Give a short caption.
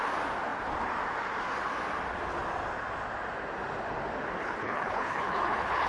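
Steady rush of continuous traffic on the A14 dual carriageway, swelling gently as vehicles pass close by alongside the footpath.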